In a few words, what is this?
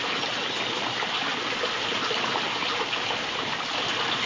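water; chopping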